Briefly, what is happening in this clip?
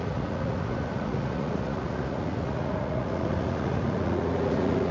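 Fuchs MHL340 material handler's diesel engine running steadily.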